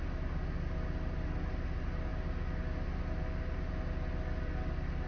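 Tractor engine running steadily under load, a low, even drone with no changes.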